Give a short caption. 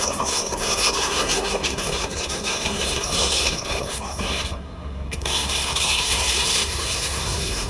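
Komatsu D30P crawler bulldozer working.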